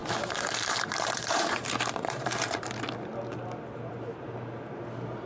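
Foil wrapper of a trading-card pack crinkling and tearing as it is opened by hand, loud for about three seconds, then dying down to a few faint clicks as the cards are handled.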